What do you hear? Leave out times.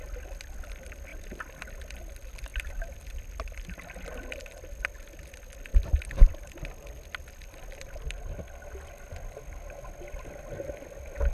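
Muffled underwater ambience heard through a camera housing: a steady low rumble of moving water with a faint high whine. Several sharp knocks stand out.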